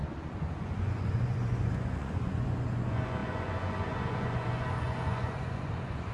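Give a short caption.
Freight locomotive air horn sounding the grade-crossing signal as the train approaches: two long blasts, one short.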